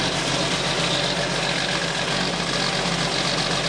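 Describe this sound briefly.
John Deere 8960 tractor's Cummins six-cylinder turbo diesel idling steadily just after a cold start, having sat for about a year.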